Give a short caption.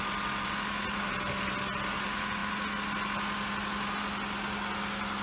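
Caterpillar 416E backhoe loader's diesel engine running at low speed.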